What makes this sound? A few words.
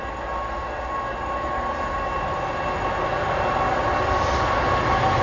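freight train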